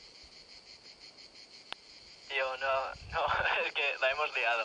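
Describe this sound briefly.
Insects chirring steadily in a high, even pitch.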